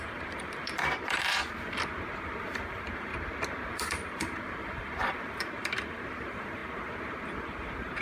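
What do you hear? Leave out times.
Sharp metallic clicks and clinks from a hinge and the steel checking fixture holding it being handled and moved between two dial indicators.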